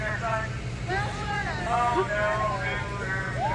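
Excited, high-pitched voices of women and girls talking and calling out over each other, with a long rising, held, then falling 'whoo' near the end, over a steady low rumble.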